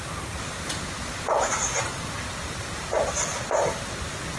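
Chalk writing numbers on a blackboard: three sharp taps with short scratches, about one and a half seconds in and then twice close together past the three-second mark, as digits are stroked onto the board.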